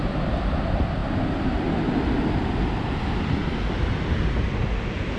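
Wind buffeting the microphone over the wash of surf on the shore, a steady rumbling noise.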